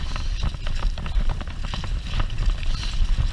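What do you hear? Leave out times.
Mountain bike rolling over a rough, rutted dirt track: frequent short rattles and knocks from the bike and tyres over a steady low rumble.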